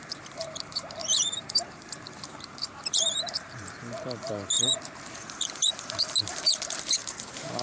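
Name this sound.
bird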